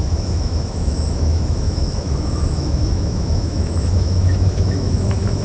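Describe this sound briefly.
Chorus of bush insects.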